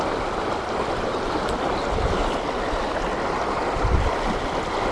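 Shallow river running fast over rocks: a steady rush of water, with a brief low rumble about three and a half seconds in.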